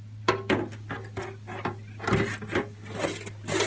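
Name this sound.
wheelbarrow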